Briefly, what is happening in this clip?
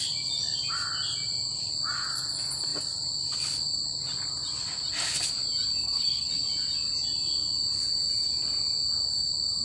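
Insects trilling: a steady, high-pitched continuous tone over a faint outdoor hiss.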